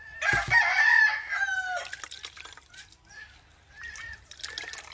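A rooster crows once, starting about half a second in and lasting about a second and a half, its call dropping in pitch at the end; a few short, faint calls follow.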